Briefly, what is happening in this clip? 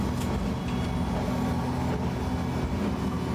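Diesel railcar engine idling steadily while the train stands at a station, with a couple of faint clicks.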